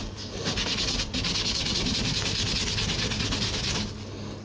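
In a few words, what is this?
scrubbing brush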